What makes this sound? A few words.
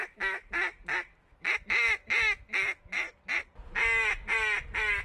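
duck call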